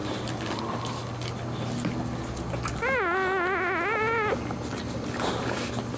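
Newborn Boxer puppy giving one wavering, meow-like cry, about a second and a half long, a little past the middle.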